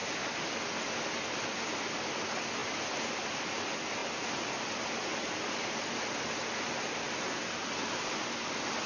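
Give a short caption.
Steady, even rushing noise of a running watermelon-seed color sorting line, with its machinery running and seeds streaming through.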